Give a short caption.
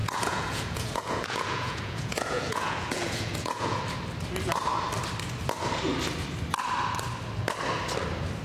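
Pickleball paddles striking a plastic ball, with many sharp pops at irregular intervals and ball bounces on the court; hits from neighbouring courts overlap.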